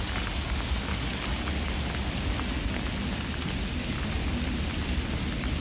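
Rain falling on the path and pond: an even hiss with scattered small ticks of individual drops, over a low rumble.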